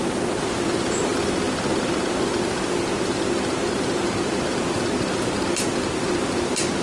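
Steady background hiss with a faint low hum: room tone. Two short clicks come about a second apart near the end.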